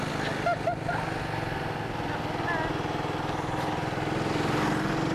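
Suzuki Raider 150 motorcycle's single-cylinder four-stroke engine running steadily while riding, its pitch rising gradually over the last two seconds as it speeds up.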